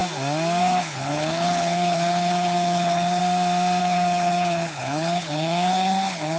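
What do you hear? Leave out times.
Gasoline chainsaw at full throttle cutting into the trunk of a large eucalyptus tree near its base. The engine pitch sags under load as the chain bites and climbs back again, over and over.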